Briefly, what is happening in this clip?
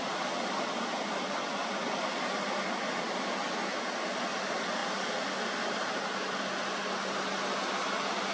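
MAN TGS heavy tractor unit hauling a loaded lowboy trailer close by.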